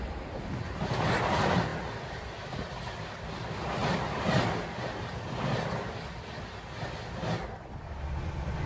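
Karnataka Express train running on the line, a steady rumble of wheels on rails with about four swells of rattling rush that rise and fall.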